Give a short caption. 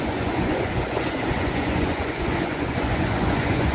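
Heavy sea surf surging and breaking, mixed with wind: a steady wash of noise that grows slowly louder.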